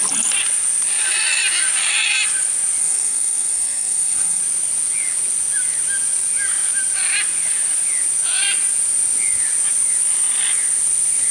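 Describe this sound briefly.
Many wild birds calling: short chirps and squawks in quick succession, over a steady high-pitched drone.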